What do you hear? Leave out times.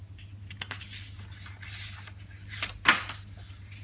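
A stiff photobook page being turned and smoothed flat by hand.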